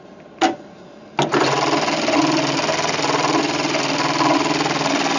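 JACK industrial bar tacker stitching a box-X pattern through 1-inch webbing: a sharp clack about half a second in and another just before the machine runs at a steady, even speed for about four seconds, then a quick clatter of clacks as it stops near the end.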